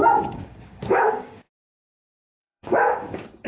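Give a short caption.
Dog barking.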